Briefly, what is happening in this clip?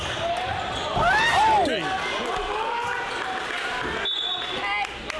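Basketball game on a hardwood gym court: many short squeaks of sneakers on the court and a bouncing ball.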